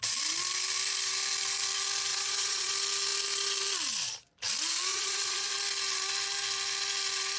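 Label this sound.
coffee grinder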